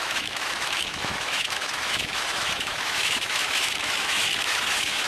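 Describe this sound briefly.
Wind rushing over a bicycle-mounted camera's microphone while racing, mixed with rapid rattling from the bike over the road.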